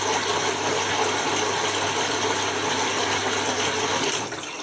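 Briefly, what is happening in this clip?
Beko WM5100S washing machine.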